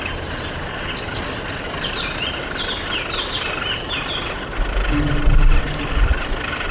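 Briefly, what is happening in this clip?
Great spotted woodpecker nestlings begging from the nest hole in a run of high, short chirping calls.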